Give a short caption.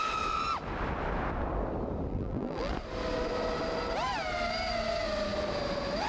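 5-inch FPV quadcopter's brushless motors and propellers whining, the pitch rising and falling with the throttle over a rush of air.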